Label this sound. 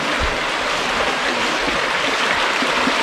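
stream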